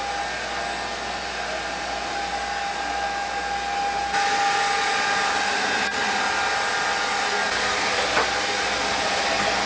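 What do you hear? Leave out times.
Panasonic low-noise hair dryer running: a steady rush of air with a thin whine on top, broken by a few brief dropouts.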